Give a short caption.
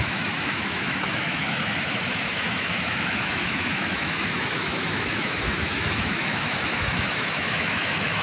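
Waterfall about ten metres high, pouring steadily: an even, unbroken rushing noise.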